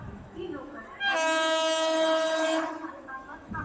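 Train horn sounding one steady, loud blast of about a second and a half, starting about a second in, as a train passes at speed.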